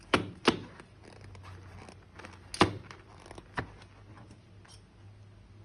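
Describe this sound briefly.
Slime-making materials being handled: several sharp clicks and taps.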